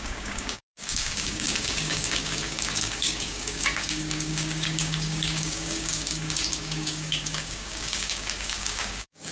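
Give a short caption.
Urad dal vadas deep-frying in hot oil in a steel pan: a steady crackling sizzle.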